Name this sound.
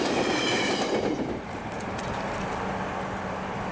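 crossing bell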